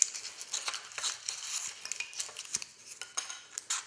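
Pieces of rigid polystyrene foam rubbing, creaking and scraping against each other as a cut heart-shaped pattern is worked free of its block by hand, with a run of small clicks and crackles.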